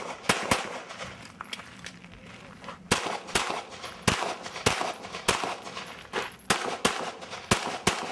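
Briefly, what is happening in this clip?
Semi-automatic pistol fired in quick pairs of shots, the two-shots-per-target pace of a practical shooting stage.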